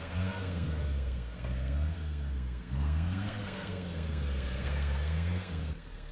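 4WD pickup truck's engine revving hard again and again, rising and falling in pitch, while the truck is bogged in deep, soft mud. It drops back to idle about five and a half seconds in.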